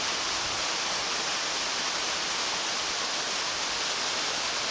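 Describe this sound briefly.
Waterfall plunging onto rocks and into a pool.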